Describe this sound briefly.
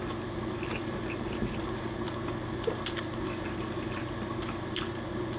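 A person slurping spaghetti from a fork.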